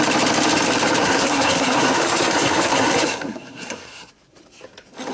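Domestic sewing machine stitching a hem through cotton fabric at a fast, steady pace, stopping abruptly about three seconds in and starting up again near the end.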